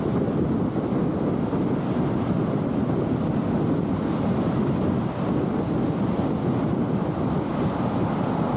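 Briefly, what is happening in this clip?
Steady rush of river white water churning through rapids, with wind buffeting the microphone.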